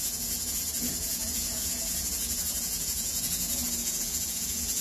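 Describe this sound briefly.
Pressure cooker on a gas flame hissing steadily as steam escapes past its whistle weight while pressure builds.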